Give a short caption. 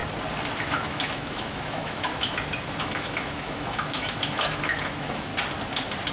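A person chugging malt liquor straight from a 40 oz glass bottle.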